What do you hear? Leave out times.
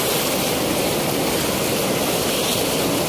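Steady rush of fast, high river water flowing through and below a weir with its gates open.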